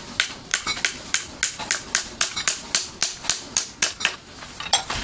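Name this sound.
hammer tapping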